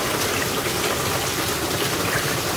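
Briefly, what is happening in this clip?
Water running and trickling steadily into a shallow tarpaulin-lined fish tank.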